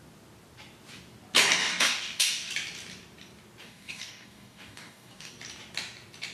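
Wires and connectors being handled inside an electric scooter's deck. A loud rustle comes about one and a half seconds in, with a second one shortly after, then a run of lighter clicks and taps.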